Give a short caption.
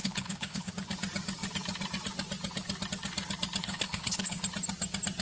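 Small fishing boat's inboard diesel engine chugging steadily as the boat motors past.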